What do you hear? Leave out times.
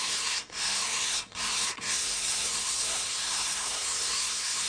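CO2 laser cutting machine at work cutting a pattern in 4 mm wood: a steady, loud hiss broken by many short gaps.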